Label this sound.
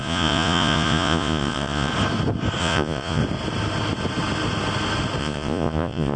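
tractor engine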